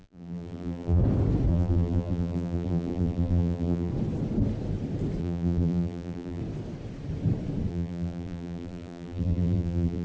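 A deep rumbling noise, like rolling thunder. It comes in suddenly about a second in, after a brief near-silent dip, and rolls on with several surges.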